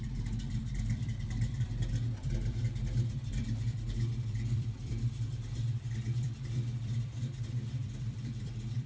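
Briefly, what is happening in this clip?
The 1956 Chevrolet pickup's engine idling steadily, a deep, even hum.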